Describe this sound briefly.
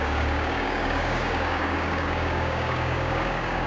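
A car engine idling steadily: a low hum with noise above it.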